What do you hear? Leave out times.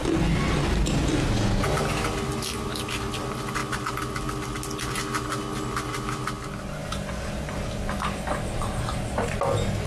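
Close-miked chewing of flaky puff pastry.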